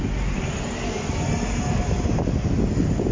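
Red double-decker bus driving past on a city street: steady engine and tyre rumble, with a faint high whine swelling and fading in the middle.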